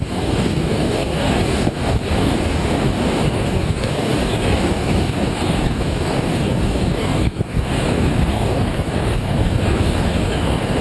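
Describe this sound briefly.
Wind rushing over the microphone of a moving motorcycle at road speed, a loud steady rush with a few brief dips, with the ride's engine and road noise blended underneath.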